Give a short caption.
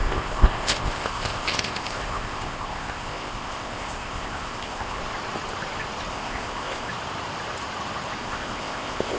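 Steady rush of a stream running over stones, with a few low thumps in the first part and occasional light clicks.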